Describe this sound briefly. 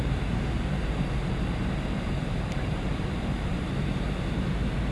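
Steady low rumble and hum of a large car ferry under way.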